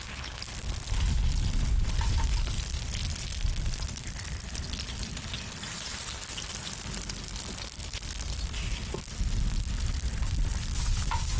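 Egg-battered jeon sizzling and crackling in hot oil on a large cast-iron cauldron-lid griddle, with a wooden spatula working the pieces near the end. A low rumble swells under the sizzle a couple of times.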